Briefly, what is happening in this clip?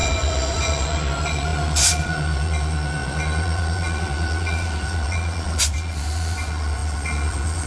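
CN diesel freight locomotives rumbling slowly past, their engines running heavily.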